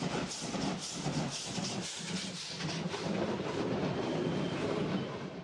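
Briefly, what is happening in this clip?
Steam locomotive 50 3648, a two-cylinder DR class 50, working a train with a hard, uneven, limping exhaust beat caused by valve damage. The beats grow louder as it approaches.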